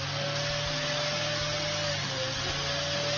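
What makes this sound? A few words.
vacuum cleaner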